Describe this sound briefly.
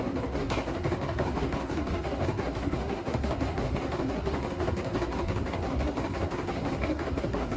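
CNY E900 computerized embroidery machine stitching a design on a test run after servicing: a steady, rapid mechanical clatter of needle strokes that keeps an even pace throughout.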